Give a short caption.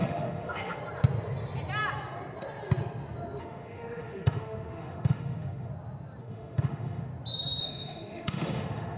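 A volleyball being struck again and again during a rally: sharp slaps of serves, bumps and spikes, with echoes in a large sports hall. Players' shouts and calls rise in bursts.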